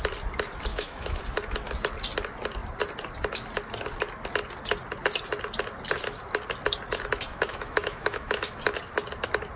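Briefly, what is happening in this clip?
Water trickling down a metal rain chain: a steady, rapid patter of drips and splashes off the links.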